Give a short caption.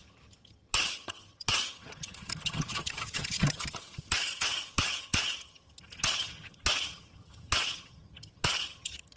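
Rapid pistol fire from a 1911-style single-stack pistol loaded to minor power factor: a long string of a few dozen sharp shots, often in quick pairs, broken by short pauses.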